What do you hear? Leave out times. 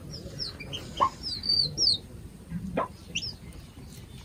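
Baby chicks peeping.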